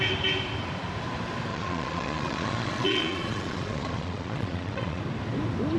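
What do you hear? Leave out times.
Street traffic running, with a vehicle horn giving three short beeps.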